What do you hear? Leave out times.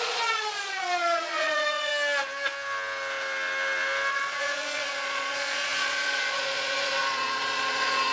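Electric router, mounted upside down in a workbench, running at a steady high whine.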